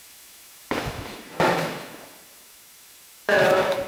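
A voice through a microphone in short loud bursts, each starting abruptly: about a second in, again a little later, and once more near the end.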